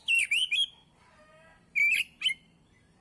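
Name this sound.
magpie-robin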